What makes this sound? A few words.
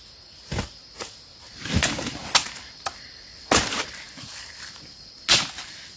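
impacts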